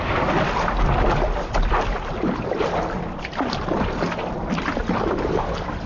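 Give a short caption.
Water sloshing and dripping against the nose of a stand-up paddleboard as it is paddled along, with irregular sharp splashes.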